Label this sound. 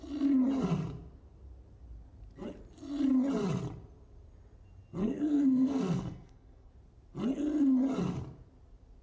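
lion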